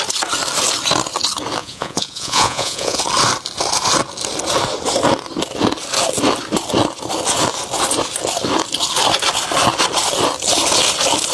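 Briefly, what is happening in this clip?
Freezer frost being bitten and chewed, close-miked: dense, crackly crunching with no pause.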